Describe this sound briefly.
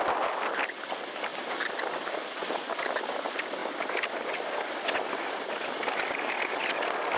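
Skis sliding and scraping over hard-packed, groomed snow, a steady rough hiss full of small rattling clicks.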